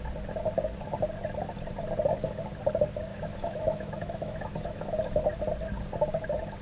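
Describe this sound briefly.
Steady, muffled rush and bubbling of moving water heard from under the surface of a pond, with a crackly bubbling over a low rumble.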